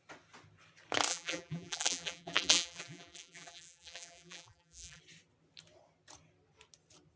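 Thick pink slime being squished and pressed by hand, making a quick run of short sticky pops and crackles. They are loudest and densest about one to two and a half seconds in, then thin out into softer squishes.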